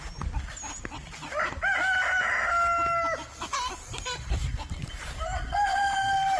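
A rooster crowing twice, each crow a long held call, the first about one and a half seconds in and the second near the end, with chickens clucking softly around them.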